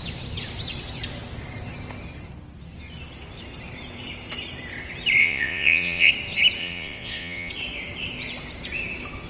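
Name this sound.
bird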